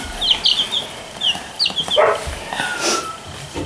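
Baby chicks peeping: a scatter of short, high, falling peeps, several in the first two seconds, then a longer, lower falling peep about three seconds in.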